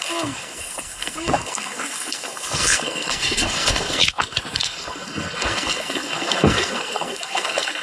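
Water lapping and splashing around kayaks on a river, with a few sharp knocks, the loudest about four seconds in.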